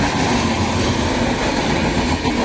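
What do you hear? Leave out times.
Passenger train coaches running past at speed: a loud, steady rumble and rattle of wheels on the rails.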